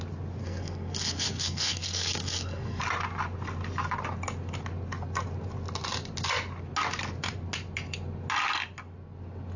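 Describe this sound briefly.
Plastic toy fruits being cut and handled: the halves are pulled apart at their velcro joins with several short ripping sounds, among many light clicks and knocks of hard plastic pieces against each other, the plate and the board. A steady low hum runs underneath.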